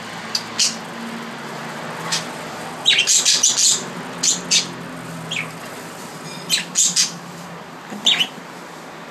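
Pet budgerigars giving short, sharp chirps, scattered singly with a quick run of several about three seconds in, excited and in a flirting, mating mood.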